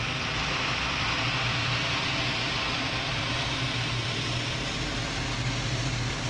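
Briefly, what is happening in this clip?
Steady, loud engine-like roar with a constant low hum, unbroken throughout.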